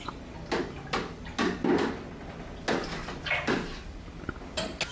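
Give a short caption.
Glass beakers and flasks clinking and knocking against each other and the sink while being washed, with stretches of sanitizer water sloshing and being poured.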